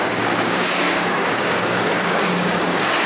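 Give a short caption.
Automated food-packaging line running, with a multihead weigher and packing machine: a loud, steady machine din with a pulsing low hum, a steady high whine and faint irregular clicks.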